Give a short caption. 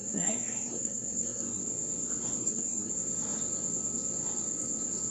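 Insect trilling steadily at a high pitch.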